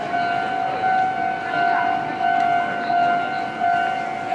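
Railway level-crossing warning bell ringing in a steady repeating pattern, about one and a half rings a second.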